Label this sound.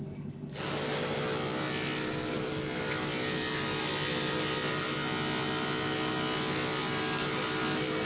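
hair clippers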